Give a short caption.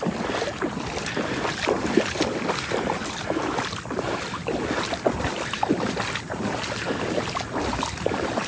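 Footsteps wading through shallow water in a mangrove channel, a continuous run of irregular splashes and sloshes.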